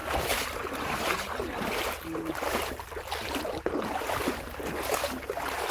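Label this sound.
water splashing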